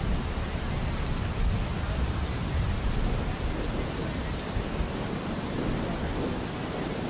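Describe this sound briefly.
Steady heavy rain with rolling thunder.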